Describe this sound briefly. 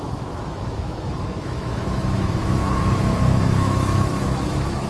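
Street traffic.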